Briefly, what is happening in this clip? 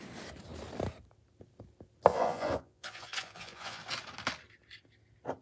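Packing paper and a foam wrapping sheet being handled and pulled off a model locomotive: rustling and scraping in several short bursts.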